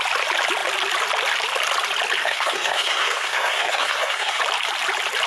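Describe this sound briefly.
Shallow rocky stream flowing, a steady rush and babble of water.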